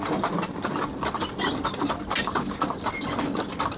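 A team of mules walking as they pull a wagon, their hooves clip-clopping in an irregular run of clicks.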